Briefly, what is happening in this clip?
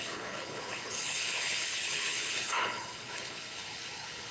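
Small puppy chewing and scraping at a round container lid, a gnawing, rasping noise.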